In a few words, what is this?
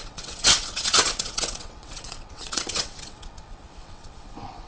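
card pack wrapper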